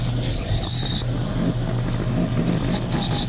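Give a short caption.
A machine tool cutting a thick 6061 aluminium plate.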